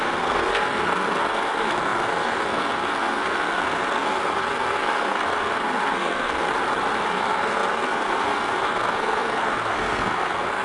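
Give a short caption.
Loud, steady road and engine noise from a moving vehicle.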